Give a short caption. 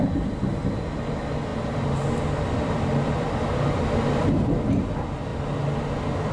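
GO Transit bilevel commuter train running, heard from inside the coach: a steady rumble and hum from the wheels and train.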